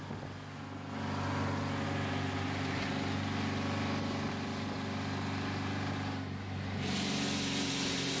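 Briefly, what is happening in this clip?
A 1982 Hahn fire truck's 8V71N Detroit Diesel, a two-stroke V8, heard from inside the cab as the truck drives along. Its revs fall as the truck slows.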